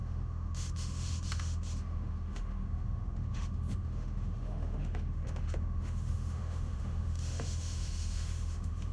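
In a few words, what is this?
boat engine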